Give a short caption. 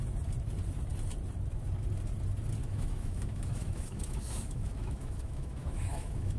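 Steady engine and tyre rumble inside a car driving on a dirt road.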